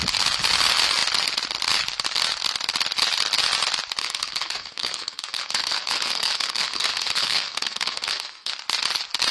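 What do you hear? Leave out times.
Ground fountain firework burning: a loud, steady hiss thick with fast crackling that starts suddenly as it ignites.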